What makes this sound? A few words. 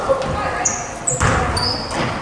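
basketball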